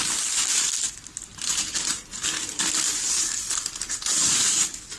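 Thin white protective wrapping crinkling and rustling as it is handled and pulled off a drone battery, in several bursts, the loudest about four seconds in.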